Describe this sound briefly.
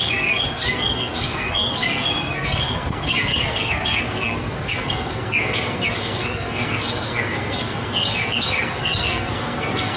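Small birds chirping, a busy run of short high notes that thins out in the later part, over a steady low hum.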